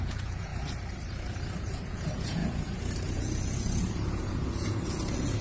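A wet mesh keepnet being lifted from the water and a fish handled in it: several short rustles and splashes over a steady low rumble.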